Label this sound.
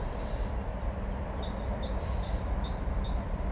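bird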